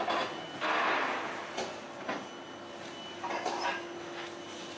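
Foam sheet being handled at a foam-roll winding machine: a few sharp knocks and clacks of the machine's metal parts, and a swishing rustle of foam about a second in, over a faint steady machine hum.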